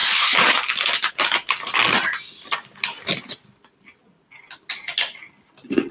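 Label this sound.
chip bag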